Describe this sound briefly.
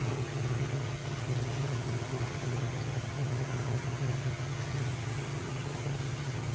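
Walk-behind concrete power trowel running steadily, its petrol engine turning the steel blades over a fresh concrete slab.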